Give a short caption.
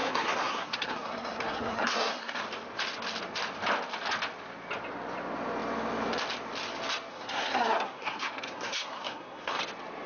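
Caterpillar 225 excavator's diesel engine running under hydraulic load while its grapple crushes a car tire and strips it off a steel wheel rim, with repeated cracking, crunching and scraping of rubber and metal.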